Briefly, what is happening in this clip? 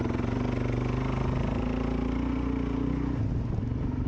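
Suzuki DRZ400SM's single-cylinder four-stroke engine running while ridden at low speed.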